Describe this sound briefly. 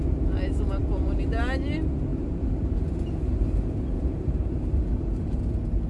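Steady low road and engine rumble heard inside a motorhome's cab while it drives along a paved road.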